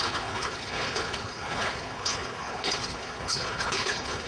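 Steel swords and plate armour clinking as two armoured fighters spar: a handful of sharp, scattered metal clinks, mostly in the second half.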